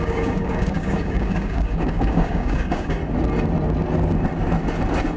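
FM-class tram running along the track, heard through an open floor hatch right above its bogie: a steady rumble of the wheels on the rails with the traction motor's hum, and scattered faint clicks.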